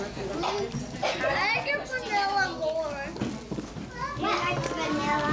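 Several young children's high-pitched voices chattering and calling out over one another, with no clear words.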